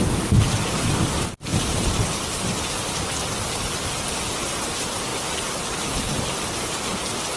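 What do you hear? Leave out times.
Heavy rain on a tin roof, a steady even hiss.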